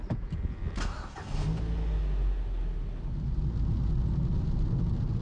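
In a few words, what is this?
car engine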